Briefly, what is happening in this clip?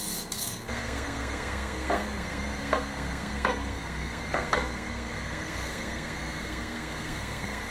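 Aerosol spray can hissing.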